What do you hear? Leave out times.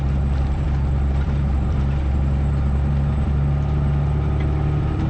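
Detroit Diesel 12.7 engine of a Freightliner Classic XL semi truck running steadily.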